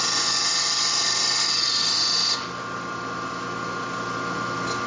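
Point tool cutting a spinning wooden spigot on a wood lathe: a hissing, scraping cut that stops about two and a half seconds in, over the lathe's steady motor whine.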